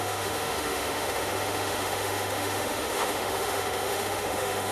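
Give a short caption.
Bench drill press running with a steady motor hum while its bit is fed into a flat steel bar.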